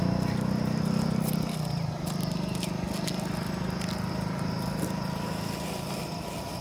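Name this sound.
engine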